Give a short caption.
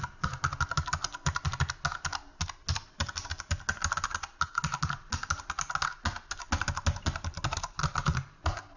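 Computer keyboard typing.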